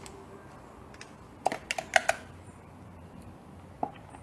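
A quick run of about five sharp plastic clicks and taps, then a single one near the end: hands handling the plastic funnel and motor-oil bottle at the engine's oil filler while topping up the oil.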